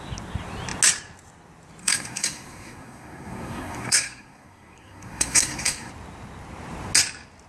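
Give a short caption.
Airsoft pump shotgun being worked and fired: sharp snapping clicks.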